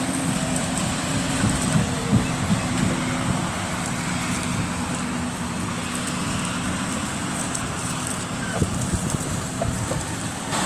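John Deere 6250R tractor driving past over maize stubble pulling a trailer, its engine running with a steady drone.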